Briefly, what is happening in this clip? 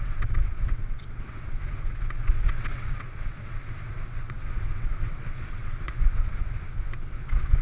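Mountain bike riding fast down a dirt singletrack: a steady wind rumble on the microphone, with frequent short rattles and knocks as the bike goes over bumps.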